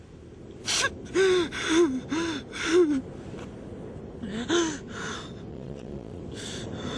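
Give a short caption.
A man gasping and sobbing: short, sharp, breathy intakes with brief voiced whimpers in several quick clusters.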